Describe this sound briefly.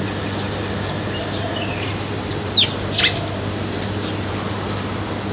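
House sparrows chirping in short, scattered chirps while they feed.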